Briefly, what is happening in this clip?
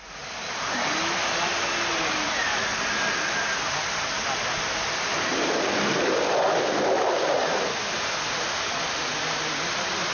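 Steady rushing of falling water, loud and even.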